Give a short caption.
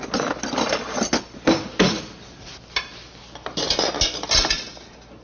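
Kitchen clatter: serving utensils clinking and knocking against a serving platter and a metal stockpot in irregular bursts.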